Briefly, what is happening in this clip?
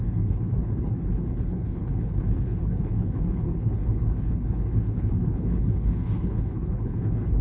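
Steady low rumble of a moving vehicle, heard from inside it as it drives along.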